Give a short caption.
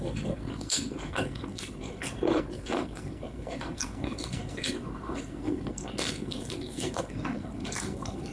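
Close-miked eating by hand: wet chewing, lip smacks and crunching as chicken curry is bitten off the bone with fried rice, a steady run of short sharp clicks.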